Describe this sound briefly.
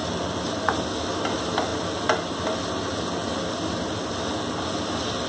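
Chopped onions frying in hot oil in a kadai, a steady sizzle, while a wooden spatula stirs and scrapes them around the pan, giving a few short taps against it.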